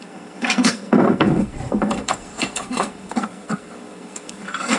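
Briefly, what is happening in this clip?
Pressed-steel Tonka toy truck parts being pried apart and handled: a flat screwdriver scraping and clicking against the painted steel tabs, and the metal cab and chassis pieces knocking and rattling against each other in quick irregular clatters.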